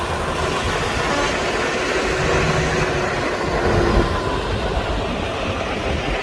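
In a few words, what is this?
tractor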